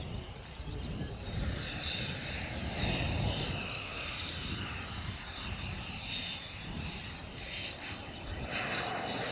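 Model jet turbine of a large RC jet whining high, the pitch climbing to a peak about four and a half seconds in, then falling and levelling off as the plane comes in low toward the runway. Gusty wind buffets the microphone underneath.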